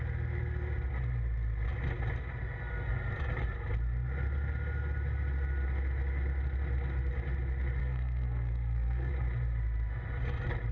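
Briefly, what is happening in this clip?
CF Moto ZFORCE 800EX side-by-side under way, heard from inside its open cab: the 800 cc V-twin engine and drivetrain make a loud, steady low drone, with a thin whine that rises and falls.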